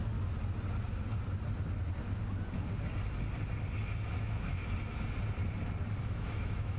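Steady low engine rumble that holds an even level throughout, with no sudden sounds.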